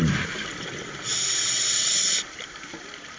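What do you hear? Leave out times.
Scuba diver breathing through a regulator underwater: a slow inhale.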